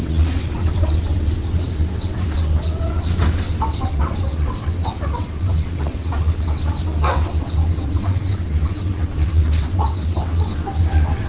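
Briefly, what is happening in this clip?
Bantam chickens clucking quietly at intervals, over a steady low rumble and quick high chirping in the background.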